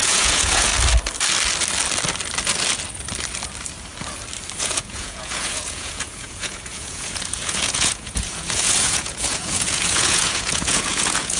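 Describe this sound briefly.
A large crinkly sheet crackling and rustling as hands press and rub it flat against a wet oil canvas.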